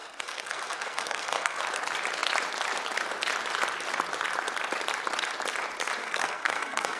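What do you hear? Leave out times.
Audience applauding.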